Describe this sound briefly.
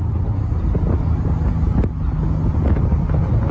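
Nissan 350Z's VQ35HR V6 through a full titanium Tomei exhaust, accelerating hard alongside.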